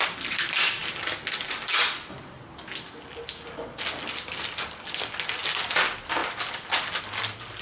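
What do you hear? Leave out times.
Clear plastic packaging bags crinkling as they are picked up and handled, in irregular bursts.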